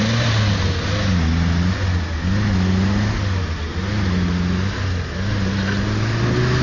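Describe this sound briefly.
Daihatsu Feroza 4x4's engine revving repeatedly, its pitch rising and falling again and again as the vehicle works through deep mud.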